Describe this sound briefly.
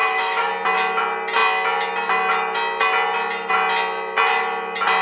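A peal on all four church bells, pitched E, B-flat, A-flat and G-flat.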